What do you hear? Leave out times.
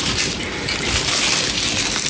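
Small plastic baggies of resin diamond-painting drills crinkling and rustling as they are handled and sorted.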